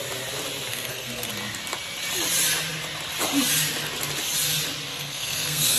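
Lay's potato chip packets crinkling as they are handled and chips being crunched, in rustly swells about once a second over a steady low hum.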